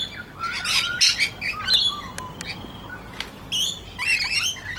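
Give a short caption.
A flock of rainbow lorikeets calling with many short, irregular chattering calls while feeding on the ground.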